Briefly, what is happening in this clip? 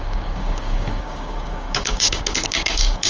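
Plastic model kit being worked by hand: many clicks and snaps as parts are cut from a plastic sprue and trimmed, with a few short scraping strokes.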